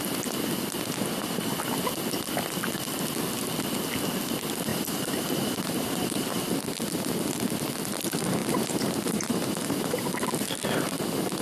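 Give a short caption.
Campfire crackling, with scattered sharp pops over a steady low rustle.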